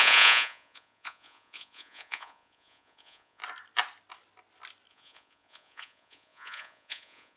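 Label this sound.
hard drive caddy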